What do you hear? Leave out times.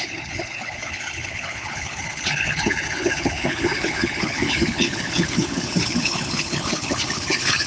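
Hitachi diesel locomotive approaching and passing under power.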